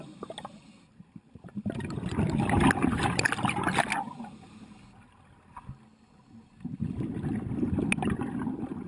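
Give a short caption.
Scuba regulator exhaust bubbles heard underwater.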